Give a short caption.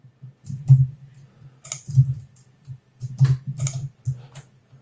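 Computer keyboard keys and mouse buttons clicking in scattered, irregular taps as editing shortcuts are entered.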